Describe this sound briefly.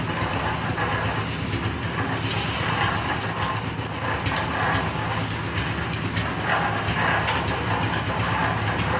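Engine of a concrete mixer and hoist machine running steadily, a low even drone.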